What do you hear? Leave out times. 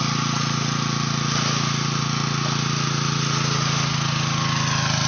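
Small engine-driven water pump running steadily, with a constant low drone, as the pool is pumped out.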